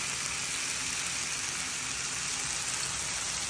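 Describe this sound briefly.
Steady sizzling of oil in frying pans, with breaded pork schnitzel and chopped romanesco frying.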